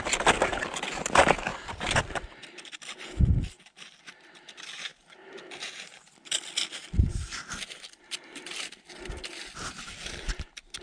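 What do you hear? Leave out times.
Footsteps crunching and scraping on snow at a steady walking pace, the boots fitted with crampons.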